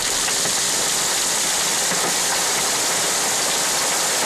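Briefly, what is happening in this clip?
Thunderstorm downpour hitting a car's roof and windscreen, heard from inside the cabin as a loud, steady, dense hiss.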